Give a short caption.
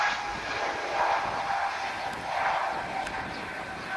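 Airbus A220 airliner's Pratt & Whitney geared turbofans at takeoff thrust as it lifts off and climbs away.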